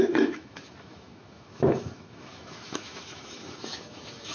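Hard plastic parts of an electric tea maker, its power base and teapot, knocked together and set down on a table: a quick cluster of clacks at the start, one louder knock about two seconds in, then a faint tap.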